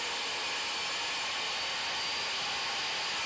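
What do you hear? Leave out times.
A benchtop thickness planer running, its motor pitch dipping and recovering as it takes a cut.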